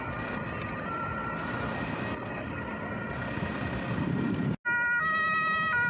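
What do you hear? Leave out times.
Two-tone siren (German Martinshorn) of a Ford ambulance on an emergency run, alternating between a high and a low tone, over passing road traffic.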